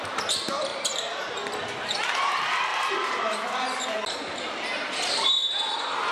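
Basketball being dribbled on a hardwood gym floor under the steady noise of a crowd of spectators, whose shouting swells about two seconds in. A short high tone sounds near the end.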